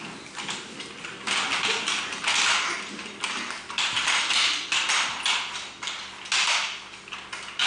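Irregular clatter and knocking of a toddler's plastic roller skates on the floor as the child struggles to get up on them.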